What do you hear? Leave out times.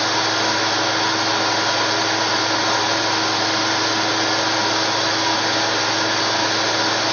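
Film projector running: a steady motor and fan whir with an even hum under it.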